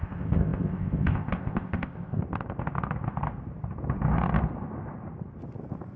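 Open-pit mine blast: blast holes along a bench going off one after another, a rapid series of sharp cracks over a deep rumble, with a louder burst a little past the middle. The cracking then fades into rumble over the last couple of seconds.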